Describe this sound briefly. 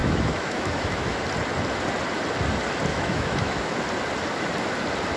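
Water pouring over a reservoir weir, a steady, even rush.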